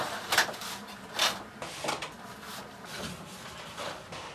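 Stiff paper model parts rustling and scraping as a card bumper piece is handled and slid into place against a paper car model, in several short scrapes.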